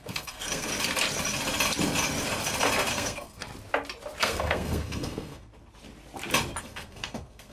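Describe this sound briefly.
Hoist chain clinking and rattling in long runs with short pauses, as the chain hoist lifts an engine.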